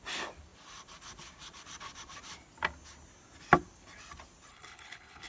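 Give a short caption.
Steel wool scrubbing surface rust off a muzzleloader's barrel rib: a soft, scratchy rubbing that comes and goes. A few sharp knocks stand out.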